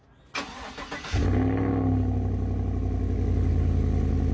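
2018 Chevrolet Silverado pickup starting, heard at its exhaust tip: the starter cranks for under a second, then the engine catches about one and a half seconds in with a short flare that falls back, and settles into a steady, loud idle.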